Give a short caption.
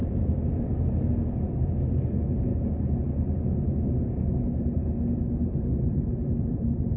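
Volvo V60 cabin noise while driving.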